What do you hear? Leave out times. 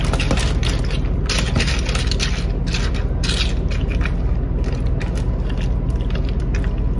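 A silicone spatula pushing dry boxed potato slices around a glass baking dish of sauce.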